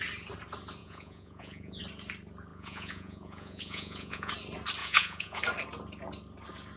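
Macaque giving many short, high-pitched squeaks, with a few falling calls among them.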